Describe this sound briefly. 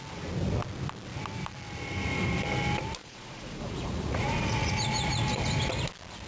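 Small electric motor of an airsoft RC tank gun whining steadily in three stretches, with about eight sharp cracks of 6 mm paint rounds firing and striking a wooden crate.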